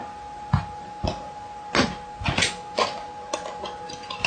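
About seven light, irregular clicks and taps of a metal ink pad tin being handled: picked up, opened and set down on the craft mat. A faint steady hum runs underneath.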